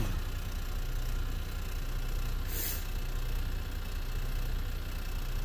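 Detroit DD13 inline-six diesel idling steadily at about 600 rpm, a low even rumble. A brief falling tone right at the start, and a short hiss about two and a half seconds in.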